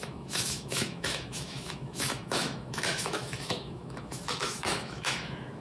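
A deck of tarot cards being shuffled hand over hand: a quiet, irregular run of short flicks and slaps as packets of cards are dropped onto one another, a few each second.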